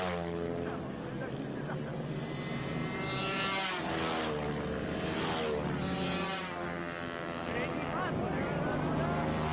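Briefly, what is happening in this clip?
Several racing minibike engines running hard as the bikes pass one after another, each note climbing and falling in pitch as they rev out of the corner and shift, the passes overlapping.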